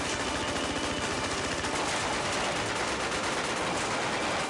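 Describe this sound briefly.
Heavy, continuous gunfire of a battle, many shots overlapping without a break.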